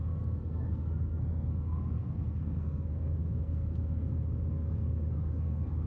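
Airbus A321 cabin noise in flight, heard from a window seat over the wing: a loud, steady low rumble of the engines and airflow, with a faint steady hum above it.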